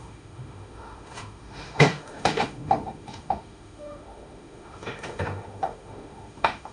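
Scattered sharp clicks and knocks of a motherboard and a soldering iron being handled and set down on a workbench, the loudest about two seconds in.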